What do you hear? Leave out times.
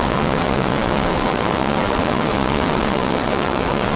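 Loud, steady din of an automatic flour-bagging machine filling a sack at its spout.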